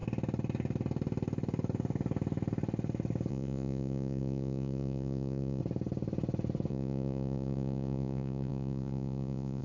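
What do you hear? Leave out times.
Motorcycle engine running while riding on a gravel road, with wind rushing over the microphone.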